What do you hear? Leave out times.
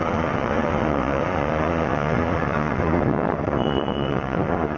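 Steady, loud rushing noise of road traffic.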